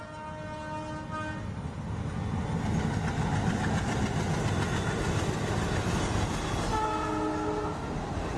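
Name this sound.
train horn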